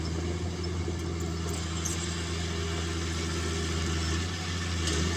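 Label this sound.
diesel engine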